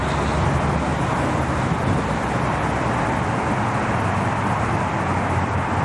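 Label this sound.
traffic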